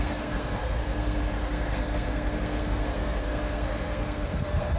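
Wind rumbling and buffeting across a phone microphone, with a steady low hum that stops about four and a half seconds in.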